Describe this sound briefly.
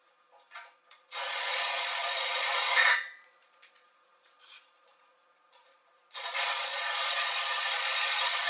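Cordless drill boring into a steel tractor loader bucket with a larger bit to enlarge a pilot hole, running in three bursts.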